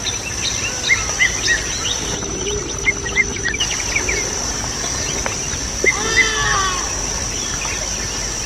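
Birds calling: short chirps repeated every second or so, and a call of several falling notes about six seconds in, over a steady high insect drone.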